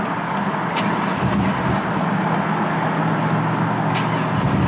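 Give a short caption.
Chevy Blazer ZR2's 4.3-litre V6 cranking steadily on the starter without catching: a no-start from too little fuel reaching the engine, with air still in the fuel line after the fuel-pump repair.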